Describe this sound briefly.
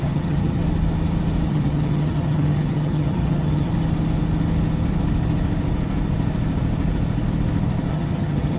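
Semi-truck's diesel engine and road noise heard from inside the cab.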